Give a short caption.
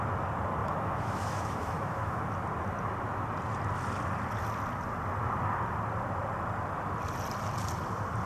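Steady rushing outdoor background noise with no distinct event in it.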